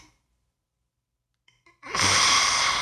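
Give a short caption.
A man sighing and breathing out heavily: about six separate long, noisy exhalations with dead silence between them.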